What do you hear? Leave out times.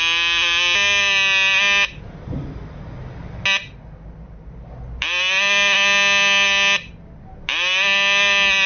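Loudspeaker driven by a 555-timer oscillator giving a harsh, buzzy square-wave alarm tone.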